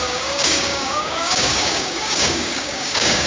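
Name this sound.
branch bundle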